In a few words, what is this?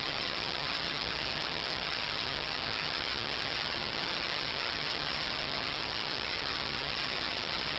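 static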